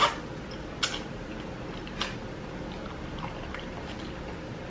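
A person slurping a forkful of noodles, loudest about a quarter-second in. A few shorter, softer mouth sounds of chewing follow.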